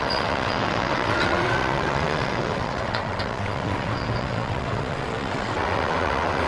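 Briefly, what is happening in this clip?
Heavy trucks driving past one after another: diesel engines running, with tyre and road noise swelling and fading as each one passes.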